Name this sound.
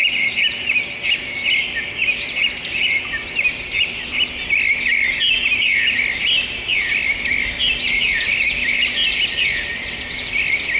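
birds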